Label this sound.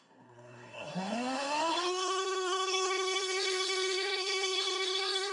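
router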